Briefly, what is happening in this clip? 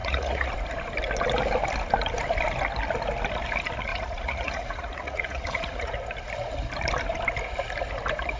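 Muffled water heard underwater as a swimmer's freestyle arm strokes and flutter kicks churn and bubble past the camera, a steady rushing.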